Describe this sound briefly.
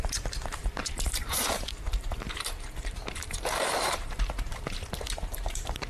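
Close-miked eating sounds: noodles and broth slurped from a spoon, with wet chewing and mouth smacks in between. Several longer slurps stand out among the shorter sounds, over a steady low hum.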